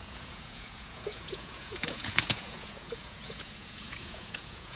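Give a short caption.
African elephant pulling at reeds and grass with its trunk.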